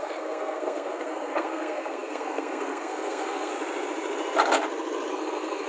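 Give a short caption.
JCB 3DX backhoe loader's diesel engine running steadily while it works, with a few sharp knocks from the machine.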